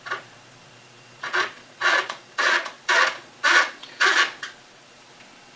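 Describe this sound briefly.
Hand screwdriver driving a screw into a radiator's mounting hole: a few light clicks.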